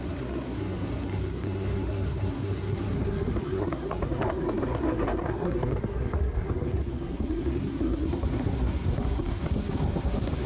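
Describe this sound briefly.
Bass boat's outboard motor running under way.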